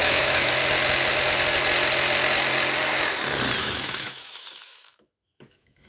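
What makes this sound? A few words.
jigsaw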